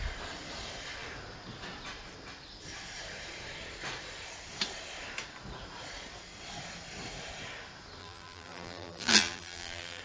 Halenfeld, Buchet, Deutschland - Kuhstall 3 / Cowshed 3
Eine Kuh säuft aus dem Wasserspender, Fressgitter klappern, Schwalben zwitschern.
A cow is drinking from the water dispenser, feed fences rattle, chirping swallows.
Buchet, Germany, Germany, 6 July, 13:20